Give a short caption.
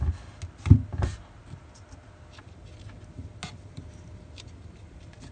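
A thick stack of trading cards handled and set down on a wooden table.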